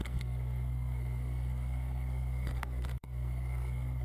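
Rallycross car engine idling steadily with a deep, even drone. The sound cuts out for an instant about three seconds in.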